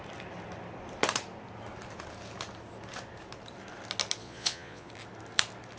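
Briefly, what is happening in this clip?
Scissors snipping at masking tape and the plastic of an inflatable air-column packing wrap, heard as scattered sharp clicks.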